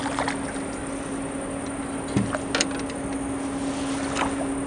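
Scattered clicks and light knocks of hands and fishing gear against a small boat's hull, with a dull thump about two and a half seconds in. Underneath runs a steady faint low hum and high hiss.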